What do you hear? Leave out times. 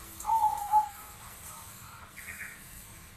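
Zebra dove (black cemani perkutut) cooing.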